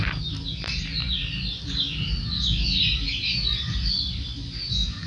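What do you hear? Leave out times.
Small birds chirping faintly in the background, a steady scatter of short high chirps.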